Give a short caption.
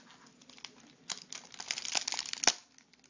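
Plastic packaging bag and paper wrapping crinkling and rustling as they are torn open and handled, in two spells with a quieter gap between.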